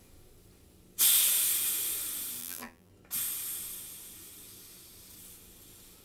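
Aluminium pressure cooker venting steam as its whistle weight is lifted by hand: a sharp hiss about a second in that fades, breaks off briefly, then a second hiss that dies away over a couple of seconds. The remaining pressure is being let out after cooking.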